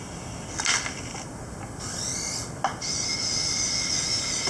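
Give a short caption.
Kyosho radio-controlled Komatsu excavator model's small electric motors and gearboxes whirring in high-pitched spells as the upper body swings round and the boom moves, with four sharp clicks between the spells.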